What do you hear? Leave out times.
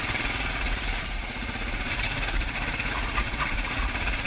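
Kawasaki KLR dual-sport motorcycle's single-cylinder engine running at low trail speed over rocky dirt track, with scattered clicks and knocks.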